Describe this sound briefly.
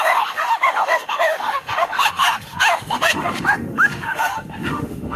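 Many penned small dogs barking and yapping at once in a continuous, overlapping din that never lets up.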